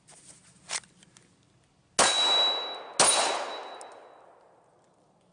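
A few faint clicks and rustles of the pistol being drawn, then two loud pistol shots about a second apart, each with a long echoing tail in the woods. A high steady ring sounds through both shots.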